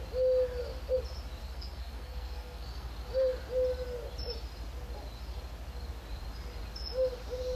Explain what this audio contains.
Soundscapes > Nature
Morning ambience with dove 07/03/2022
Morning ambience with dove
countryside, dove, farmland